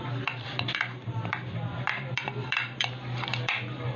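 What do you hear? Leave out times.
A utensil clinking against a mixing bowl in a dozen or so sharp, irregular clicks as chopped pork and chicken for sisig are mixed, over a low steady hum.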